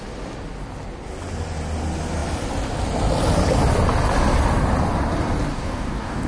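A car driving past, its engine and tyre noise swelling to a peak about three and a half seconds in and then fading away.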